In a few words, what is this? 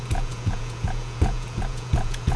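ink pad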